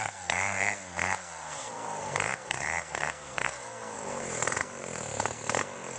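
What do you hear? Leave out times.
Two-stroke chainsaw running at high revs as it cuts into the base of a standing tree trunk, its engine pitch dipping under load and recovering again and again.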